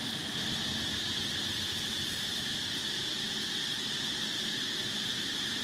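High, steady drone of an insect chorus, unbroken and even, over a faint background hiss.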